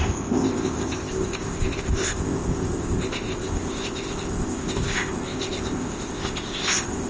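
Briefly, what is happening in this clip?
Fountain pen nib scratching across lined paper as words are written, in faint, irregular short strokes.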